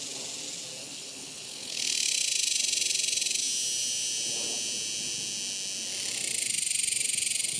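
Cicadas calling with a high, steady buzz. It grows loud about one and a half seconds in, eases off, then swells again near the end before dropping away.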